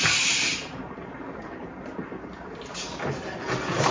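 Hand-pumped fluid extractor (Mityvac) hissing as a stroke draws air and liquid up its hose from the fuel tank. The hiss lasts just under a second at the start, then it quietens to faint handling sounds. The extractor is pulling poorly.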